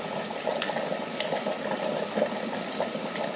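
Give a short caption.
Water bubbling steadily at a rolling boil, faint.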